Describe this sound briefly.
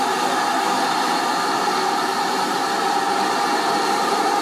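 Steam hissing steadily from a standing GWR Prairie tank locomotive, No. 4141.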